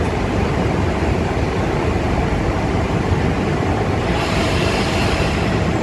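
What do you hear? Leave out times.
Koleje Śląskie Pesa Elf 2 (class 27WEb) electric multiple unit at the platform, giving a steady low rumble and hiss.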